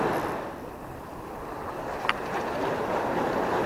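Steady rushing of wind and sea at the water's edge, with one short sharp tick a little past two seconds in.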